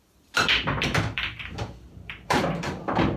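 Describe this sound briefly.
Pool break-off shot.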